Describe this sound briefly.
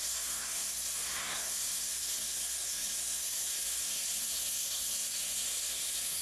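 Iwata HP-CS Eclipse gravity-feed airbrush spraying paint: a steady hiss of compressed air held on for long stretches.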